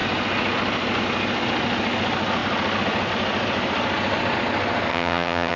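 Freightliner Cascadia semi-truck's diesel engine idling steadily with an even low throb.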